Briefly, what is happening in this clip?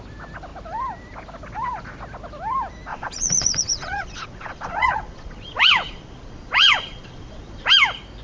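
Little owls calling during copulation.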